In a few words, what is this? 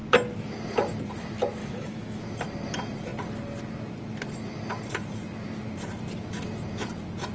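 hand tools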